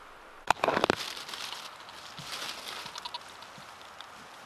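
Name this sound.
hand digger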